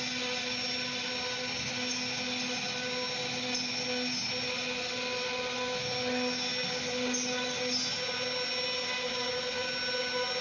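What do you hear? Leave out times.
CNC router spindle running at high speed while it carves a wooden relief panel: a steady whine over even cutting noise.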